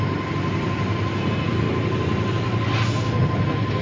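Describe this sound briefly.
Motor-driven stirring kettle churning roasting peanuts: a steady machine rumble with a constant whine, and the rattle of nuts moving against the pan.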